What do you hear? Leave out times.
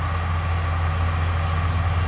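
Heavy diesel engines of a crawler bulldozer and a dump truck running with a steady deep hum.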